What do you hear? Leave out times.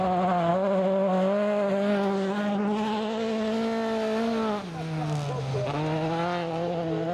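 Race car engines on a dirt autocross track, revving hard, their pitch climbing and falling over and over through gear changes and corners.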